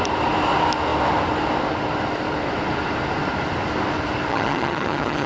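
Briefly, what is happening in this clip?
Kintetsu Osaka Line electric train running at speed, heard from inside the carriage: steady wheel-on-rail running noise with a steady hum and occasional clicks from the track.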